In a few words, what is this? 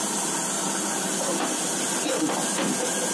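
hiss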